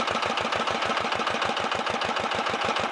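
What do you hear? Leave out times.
Lister LR1 single-cylinder air-cooled diesel stationary engine running with a steady, rapid beat.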